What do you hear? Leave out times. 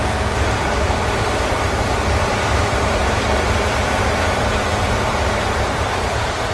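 Claas Lexion 8700 combine harvester running while harvesting rice: a steady engine drone with the hum of the threshing machinery.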